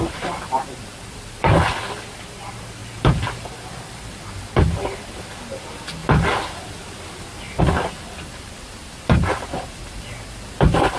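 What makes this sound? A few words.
digging tool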